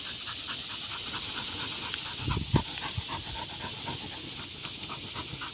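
A dog panting faintly in quick, even breaths, about five a second, winded from chasing a frisbee.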